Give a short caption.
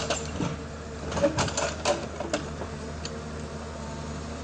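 Forestry forwarder's diesel engine running steadily while its hydraulic crane loads logs.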